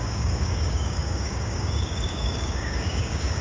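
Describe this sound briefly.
Insects droning steadily at a high pitch over a low rumble, with a few faint, short bird chirps scattered through, and a couple of sharp clicks.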